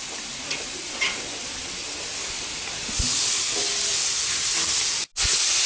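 Green vegetables sizzling as they stir-fry in a pan over an open wood fire, a steady hiss. The hiss gets louder about three seconds in and, after a brief break near the end, comes back much louder.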